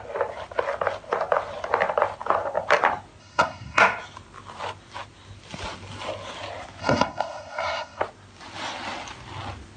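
A small plastic object scrubbed quickly back and forth on a carpet, about four strokes a second for the first three seconds, then a sharp knock about four seconds in and another about seven seconds in, with softer rubbing and shuffling between.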